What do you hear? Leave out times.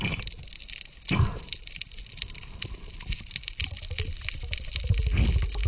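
Underwater sound picked up by a camera in its housing: muffled water movement with low rumbling swells and a steady crackling hiss, broken by a few sharp knocks and clicks.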